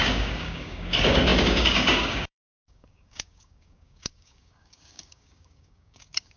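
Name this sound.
hydraulic breaker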